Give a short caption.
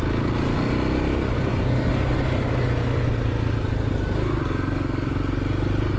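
Motorcycle engine running as the bike is ridden, its pitch shifting as it speeds up and eases off.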